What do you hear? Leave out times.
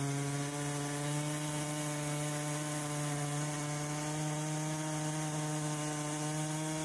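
Husqvarna two-stroke chainsaw running at full throttle, its chain cutting through a large tree stump to rip off a slab. The engine note holds steady and high.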